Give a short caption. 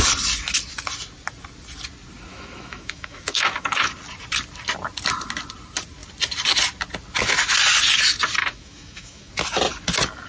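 Paper being handled at a desk.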